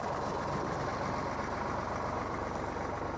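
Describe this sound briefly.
An express passenger train receding: the rumble of its coaches on the rails fades steadily, with a low steady drone underneath.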